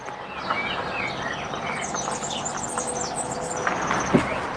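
Small birds chirping, with many short high calls and quick runs of repeated notes overlapping, busiest in the middle.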